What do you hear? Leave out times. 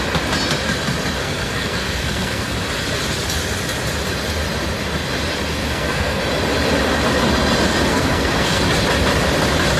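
Cars of a Norfolk Southern mixed freight train rolling past at speed.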